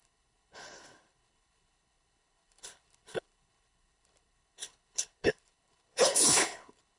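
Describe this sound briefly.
A person's sneeze buildup: a long run of short, faint, breathy catches of breath.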